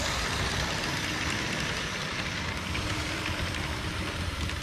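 HO scale model train rolling along its track: a steady rattling rumble with light, irregular clicks of the wheels on the rails.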